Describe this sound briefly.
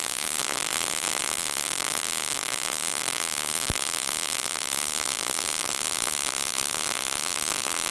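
Short-circuit MIG welding arc at 17.5 volts and 200 inches a minute wire feed on 10-gauge sheet, burning a lap weld with a steady, fast, even crackle. To the welder this is the sound of settings that are right for the material.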